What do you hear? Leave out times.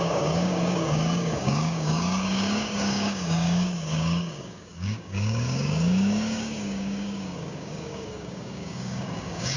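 Off-road competition vehicle's engine revving up and down over and over as it works along a trail.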